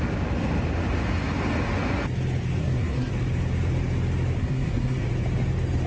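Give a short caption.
Idling and slow-moving buses and car traffic: a steady low engine rumble with road noise.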